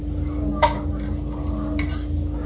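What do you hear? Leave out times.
A few light, sharp clicks and taps of a small screwdriver and screws against the metal case of a Smiths speedometer as it is handled and put back together.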